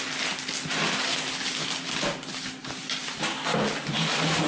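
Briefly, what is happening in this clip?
Clear plastic bags crinkling and rustling as a bagged manual and a bagged cord are handled, with a few light knocks as they are set down on the computer case.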